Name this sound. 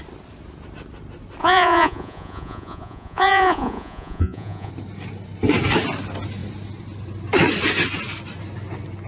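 cat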